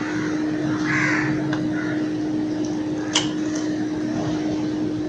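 A short bird call about a second in, over a steady low hum, with one sharp click about three and a half seconds in.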